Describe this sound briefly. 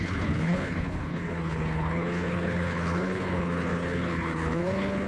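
Snowmobile engine under way, its pitch rising and falling as the throttle is worked.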